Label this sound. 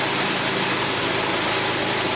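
small engine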